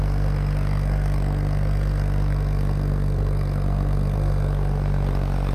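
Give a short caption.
Simplicity garden tractor's engine idling steadily.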